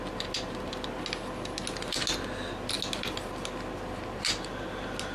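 Irregular sharp metallic clicks and clacks as the steel slide and frame of a 1911 pistol are handled and fitted together during reassembly, about a dozen in all.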